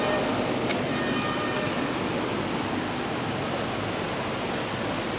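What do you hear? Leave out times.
Steady rushing noise of water.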